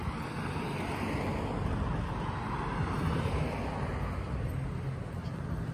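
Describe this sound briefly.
Street traffic noise: a car passes by.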